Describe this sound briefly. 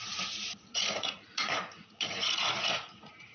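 A metal ladle stirring and scraping chopped chayote and boiled green gram in a clay pot, in repeated short strokes over a steady sizzle from the hot oil.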